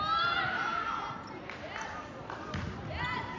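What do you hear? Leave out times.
A volleyball being hit during a rally in a gym.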